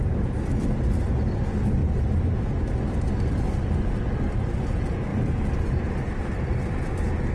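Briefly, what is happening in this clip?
Steady low rumble of a car on the move: engine and road noise, unchanging throughout.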